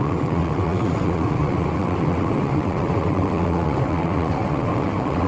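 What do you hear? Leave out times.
MTR M-train electric multiple unit, heard from inside the carriage while running with its doors closed: a steady running noise of wheels and traction equipment.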